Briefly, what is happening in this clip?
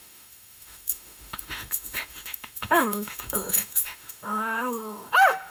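Small terrier vocalising in play at a fidget spinner.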